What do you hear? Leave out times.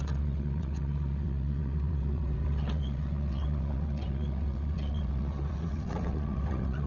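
Diesel engine of a JCB 3DX backhoe loader running steadily under load as it dumps soil into a tractor trolley and digs again, with a few sharp knocks from the bucket and arm.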